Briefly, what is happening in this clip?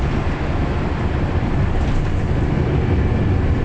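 Steady low rumble of a moving road vehicle, heard from inside.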